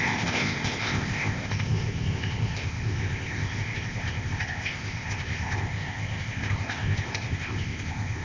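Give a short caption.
Shantui SD16 crawler bulldozer's diesel engine running steadily under load as it pushes through brush, with the odd sharp crack of breaking wood.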